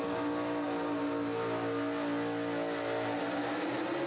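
Chevrolet pro stock mini pulling truck's racing engine running at high revs through open exhaust stacks while dragging a weight-transfer sled. The pitch holds nearly steady, sags slightly about three and a half seconds in, then starts to climb again near the end.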